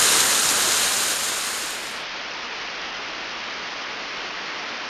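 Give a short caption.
Steady rush of running water.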